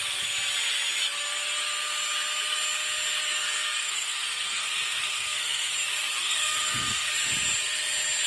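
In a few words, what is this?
power tool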